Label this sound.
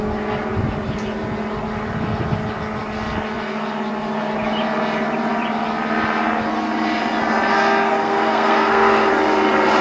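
ultralight aircraft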